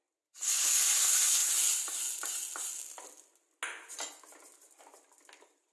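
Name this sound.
sizzling oil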